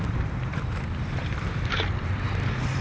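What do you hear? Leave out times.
Outdoor street-market background noise: a steady low rumble with scattered light clicks and clatter.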